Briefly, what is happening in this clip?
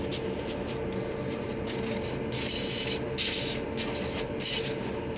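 Compressed air blown in repeated short bursts of hiss, clearing the last dust out of a laptop chassis.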